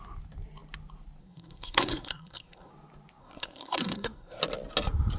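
Irregular small clicks, scrapes and rustles of needle-nose pliers working a hook free from a channel catfish's mouth while the fish is handled. The handling noises get busier in the second half.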